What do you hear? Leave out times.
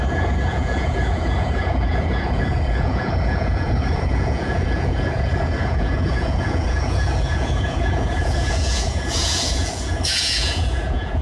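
Indian Railways diesel locomotive running at the platform.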